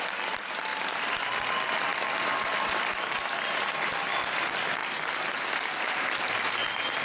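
A large audience applauding, many hands clapping at once.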